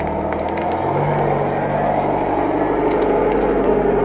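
UAZ-469 off-road vehicle's engine pulling under load as it crawls close past over rough ground; the revs step up about a second in and it grows louder. Scattered sharp clicks and cracks ride over the engine.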